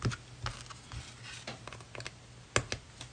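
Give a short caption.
Scattered light clicks and taps of a plastic pen tray and a clear plastic fountain pen being handled on a marble countertop as the pen is lifted out of its cradle.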